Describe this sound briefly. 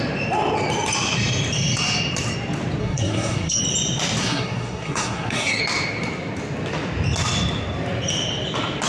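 Badminton doubles rally.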